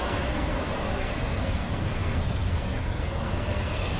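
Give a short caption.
Double-stack intermodal freight train's well cars rolling past at close range: a steady, loud rumble of steel wheels on the rails with some clicking from the wheels.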